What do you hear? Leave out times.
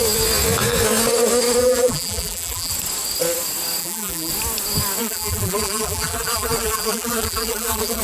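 Bees buzzing in flight close to the microphone.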